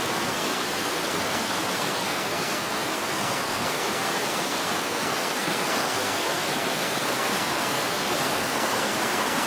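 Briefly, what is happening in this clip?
Fast mountain river rushing through whitewater rapids, a steady full rush of water.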